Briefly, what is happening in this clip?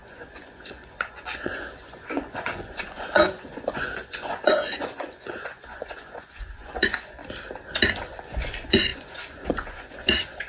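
Close-up eating noises: cutlery clinking and scraping against a plate in scattered, irregular taps.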